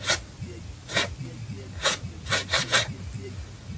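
A pencil scratching as it writes: about six short rasping strokes, the last three in quick succession, over a low steady hum.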